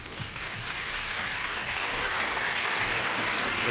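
Audience applauding, a dense patter of clapping that builds over the first couple of seconds and then holds steady.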